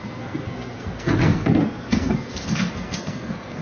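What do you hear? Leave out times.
A cat scrambling and skidding on a hardwood floor and bumping against a door.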